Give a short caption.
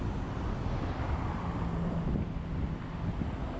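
Car driving slowly, its engine running with a steady hum along with tyre and road noise, picked up by a camera mounted on the outside of the car's roof.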